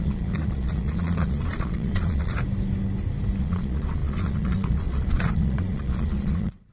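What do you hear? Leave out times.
Cats crunching dry kibble: many small, irregular crunches over a steady low hum.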